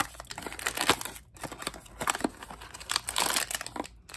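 A small cardboard blind box being opened by hand: flaps and tabs pulled open with quick clicks, scrapes and crinkling rustles, thickest a little before the end.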